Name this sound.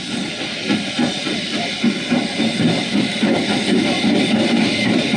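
steam locomotive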